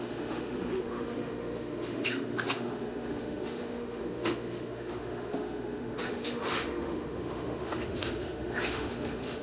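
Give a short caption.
Close-miked biting and chewing of braised pork hock and rice: wet lip smacks and sticky clicks of gelatinous skin, over a steady low hum.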